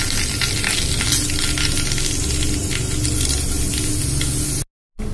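Whole spices (cumin seeds, bay leaves and cloves) sizzling and crackling in hot oil in a non-stick pan: the tempering for a kadhi. The sound drops out briefly near the end.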